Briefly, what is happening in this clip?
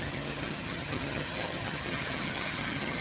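Freight train cars rolling past close by at a steady speed: a continuous rumble of steel wheels on the rails with clacking from the wheels and couplings.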